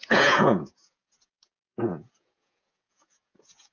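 A man coughs once, a single harsh burst, then about a second later makes a brief, faint throat sound.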